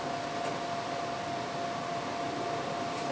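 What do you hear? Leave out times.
TTC T-1 subway car running along the track, heard from inside the front of the train: a steady rolling noise under a constant whine held at one pitch. A few sharp clicks from the wheels and track come through now and then.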